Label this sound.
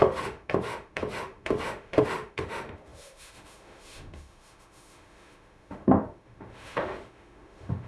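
sanding block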